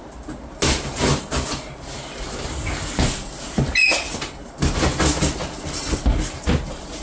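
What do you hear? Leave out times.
A large cardboard guitar shipping box being opened by hand: scattered knocks and clicks of the flaps.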